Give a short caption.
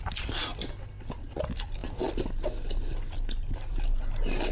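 Close-miked eating sounds: wet slurping, sucking and chewing as a long oily strip of food is drawn into the mouth, with many sharp lip smacks and clicks.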